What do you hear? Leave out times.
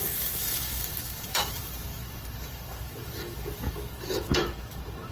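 Lamb sizzling on a gas grill, with sharp clacks of metal tongs against the grate and a plate as the pieces are lifted off.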